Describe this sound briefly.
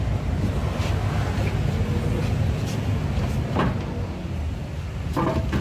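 A vehicle engine running steadily with a low rumble.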